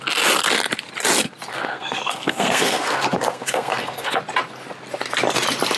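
Velcro straps ripping apart and the awning's fabric cover rustling as it is pulled open, in a string of rasping bursts with scattered clicks.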